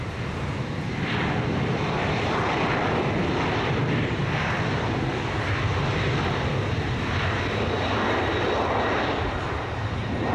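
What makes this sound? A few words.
jet engine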